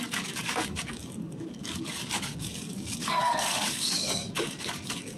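Dry, crisp tangerine peels crackling and a disposable plastic glove crinkling as a hand stirs through sugar-cured tangerine segments in a plastic container, a quick run of small crackles. A short pitched squeak comes about three seconds in.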